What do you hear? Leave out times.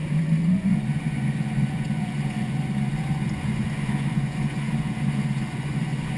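Personal watercraft (jet ski) engine running steadily at low throttle while cruising.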